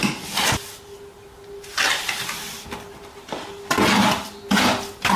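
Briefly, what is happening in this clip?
Trowel scraping and spreading render across a wall in irregular strokes, with sharp knocks of the tool between them.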